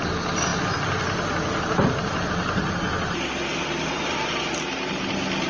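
Belt-driven electric buffing machine running steadily while a steel kingpin is held against its spinning polishing wheel, with a sharp click about one and a half seconds in. A little past halfway the low hum drops away and the higher buffing noise comes forward.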